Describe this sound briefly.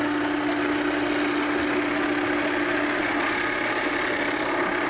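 A steady motor hum with one strong, unchanging tone over a steady hiss.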